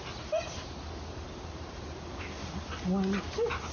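Dog whimpering in a few short, faint high squeaks: one about half a second in and two more near the end.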